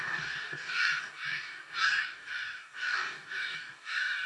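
A person breathing hard and fast in a steady rhythm of about two breaths a second, with a few faint footfalls.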